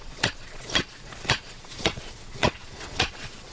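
Hammer blows at a steady pace of about two a second, eight sharp strikes in all.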